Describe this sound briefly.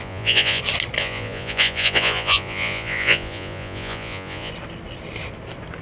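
Sharp clicks and clacks of a handgun being handled as it is loaded and made ready.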